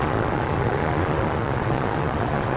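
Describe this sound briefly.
CSX freight train pulling away in the distance: a steady low rumble of diesel locomotives and rolling cars.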